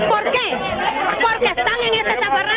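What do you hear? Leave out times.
Several people talking over one another at once, overlapping voices with no single clear speaker.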